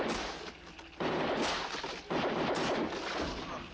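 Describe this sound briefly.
Gunfire.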